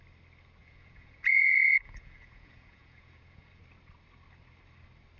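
A single short whistle blast, a steady high tone lasting about half a second, about one and a half seconds in: the coach's signal for the Laser dinghies to tack. Under it, a low steady hum from the coach boat's motor and water.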